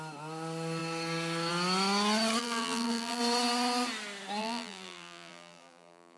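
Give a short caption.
An HPI Baja 5SC RC truck's small two-stroke gas engine revving up and down again and again as the truck is driven. It is loudest in three long pulls.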